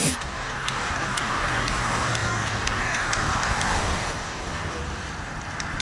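Road traffic on the road alongside: a steady rush of tyre and engine noise that swells over the first few seconds as vehicles pass, then eases, with scattered faint clicks.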